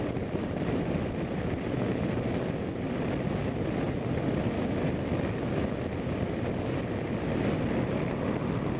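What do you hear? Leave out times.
Steady wind and road noise of a vehicle travelling at highway speed, with engine drone underneath and no change throughout.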